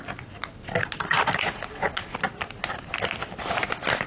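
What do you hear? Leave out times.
Plastic wrapping and cardboard product boxes being handled.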